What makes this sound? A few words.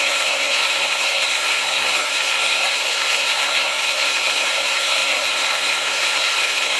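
lathe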